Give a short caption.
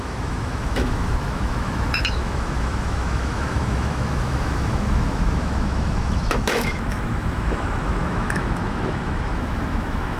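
Steady outdoor road-traffic rumble, with a few light clicks and clinks of a glass bottle and glasses as soju is poured.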